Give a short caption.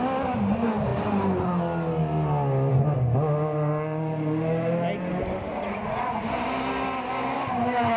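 Rally car engine working hard up a mountain stage.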